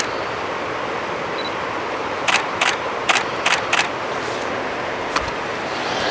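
A quick run of five sharp clicks, about a third of a second apart, over a steady outdoor background hiss.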